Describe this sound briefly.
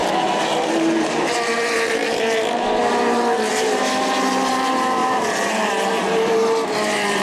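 Pro Stock dirt-track race car engines racing at speed, several at once, their pitch rising and falling over and over as they lift and accelerate around the oval.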